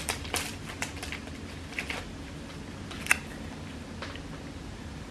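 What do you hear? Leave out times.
Small packaging being unwrapped by hand.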